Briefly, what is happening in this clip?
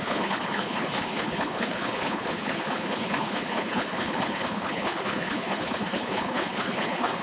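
Mineral shaking table running: its electric motor and head mechanism driving the riffled deck back and forth, a loud, steady, unbroken mechanical clatter.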